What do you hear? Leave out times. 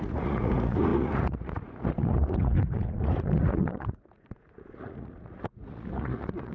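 Breaking waves and whitewater rushing and splashing close around an action camera, rising and falling in surges, with wind buffeting the microphone.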